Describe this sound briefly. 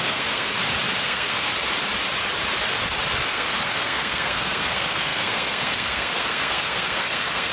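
Steady, even hiss of a summer rainstorm's rain falling.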